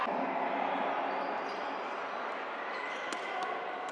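Crowd chatter in a large sports hall, with a couple of sharp knocks of a sepak takraw ball being struck, about three and a half seconds in.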